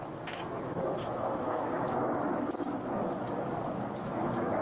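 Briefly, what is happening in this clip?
A steady rushing noise with scattered light clicks of hard plastic toy balls being pushed into a plastic launcher.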